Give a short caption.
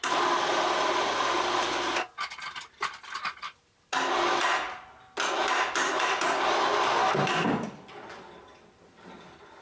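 Electric hoist on a gantry crane running in bursts as it lifts a lathe turret out of its crate: a steady motor whir that starts and stops abruptly each time the pendant button is pressed and released.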